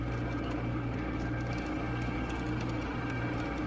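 Brother P-touch label maker printing a label, its motor running steadily with fine, rapid ticking as the tape feeds out.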